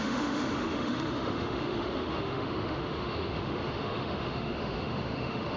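F-22 Raptor's twin Pratt & Whitney F119 turbofans running at high power on the takeoff roll: a steady rushing jet noise with a thin high whine.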